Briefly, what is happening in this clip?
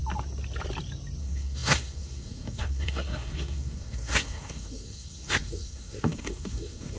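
Rural outdoor ambience.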